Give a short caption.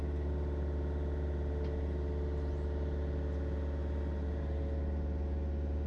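Mini excavator's diesel engine running steadily, heard up close.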